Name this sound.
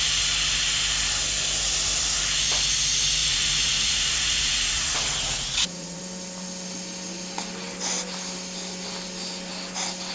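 airbrush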